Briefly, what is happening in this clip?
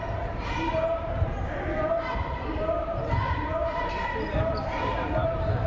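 A basketball being dribbled on a gym's hardwood floor, with voices calling out over it and the echo of a large hall.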